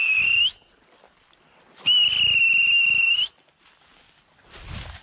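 A dog whistle blown in two long blasts, one ending just under a second in and another from about two seconds to three and a half, each a steady shrill tone that flicks up in pitch at the end: a handler signalling bird dogs in the field.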